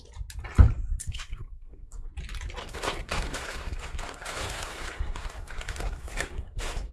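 Typing on a computer keyboard in irregular runs of clicks, with a single soft thump about half a second in.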